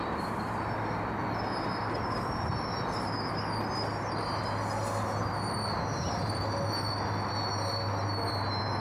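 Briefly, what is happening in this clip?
GO Transit commuter train of bilevel coaches rolling past on the rails, a steady rumble of wheels on track with a low hum underneath.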